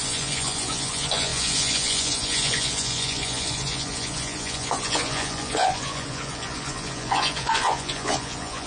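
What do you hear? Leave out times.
Chicken cooking on a gas stove: a steady sizzle with a metal spatula clinking and scraping against an aluminium pot as the pieces are stirred with spices.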